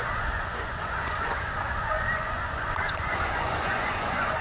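A flock of Canada geese honking, many calls overlapping in a continuous chatter.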